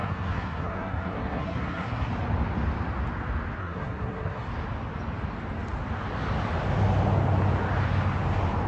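Road traffic running steadily, with a vehicle's engine growing louder for a couple of seconds near the end.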